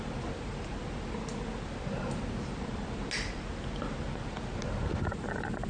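Folding steel multi-tool being worked by hand: a few light metal clicks, one sharp snap about three seconds in, then a quick run of small clicks and rattles near the end as its folding tools are moved.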